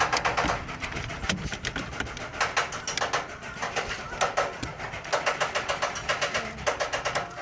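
Rapid, irregular knocking and clattering, several sharp strikes a second.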